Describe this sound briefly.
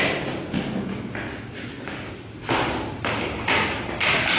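Footsteps going down carpeted stairs: dull thuds.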